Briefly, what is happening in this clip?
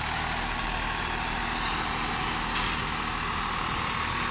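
Swaraj 744 FE tractor's three-cylinder diesel engine running steadily under load in third gear, pulling a seven-tine cultivator through dry stubble.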